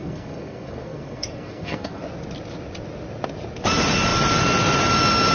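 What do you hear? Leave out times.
Cordless electric ratchet running in six short bursts on a camshaft phaser bolt, each a steady high motor whine that starts and stops abruptly.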